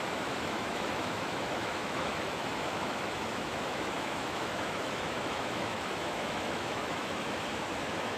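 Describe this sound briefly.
Heavy rain falling hard in a steady, unbroken downpour.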